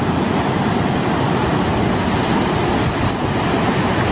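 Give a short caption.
River rapids rushing: whitewater pouring and churning over rocks, a loud, steady roar of water with wind rumbling on the microphone.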